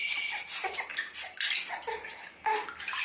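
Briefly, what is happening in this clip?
Bathwater sloshing and trickling in a bathtub around a person and a newborn.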